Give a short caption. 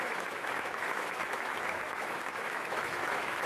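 Crowd applauding: many hands clapping in a steady, dense patter.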